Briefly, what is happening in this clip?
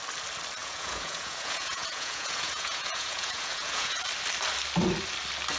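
Meat sauce sizzling in a frying pan as cooked bowtie pasta is stirred and tossed through it with a metal spoon, with scattered sharp scrapes and knocks of the utensil against the pan.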